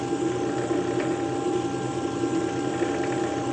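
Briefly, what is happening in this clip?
Metal lathe running steadily at its slowest speed, 140 RPM, while a 1/2-inch reamer cuts through the bore of a bronze bearing block: an even machine hum with a constant high tone and no chatter.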